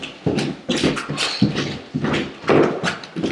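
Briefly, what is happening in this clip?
Footsteps walking down indoor stairs.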